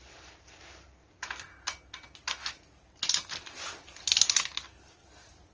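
Socket wrench ratcheting in short bursts of fast clicks on the cylinder head nuts of a Kawasaki KZ1100 engine, with scattered single metal tool clicks before; the two loudest bursts come about three and four seconds in. These are ratchet clicks, not the torque wrench's click-over, which it has not yet reached on this pass.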